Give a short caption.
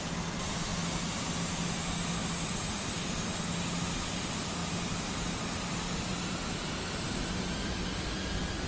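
Airbus A320 jet engines spooling up for takeoff.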